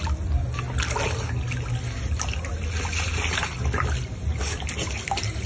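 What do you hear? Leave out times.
Otter rolling and paddling in shallow water: repeated small, irregular splashes and drips, over a steady low hum.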